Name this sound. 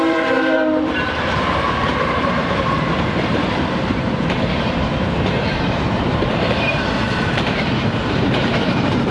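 freight train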